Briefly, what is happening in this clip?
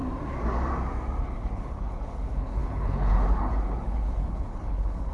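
Low engine and tyre rumble heard inside a car's cabin as it moves off in city traffic and drives along.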